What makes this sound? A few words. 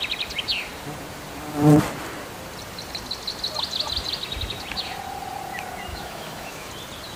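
fly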